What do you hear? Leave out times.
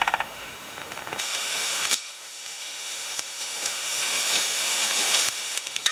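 Chopped vegetables frying and sizzling in a pot over an open campfire, stirred with a spoon that scrapes and clicks against the pot.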